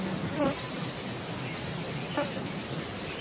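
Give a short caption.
Steady insect buzzing with short high chirps scattered through.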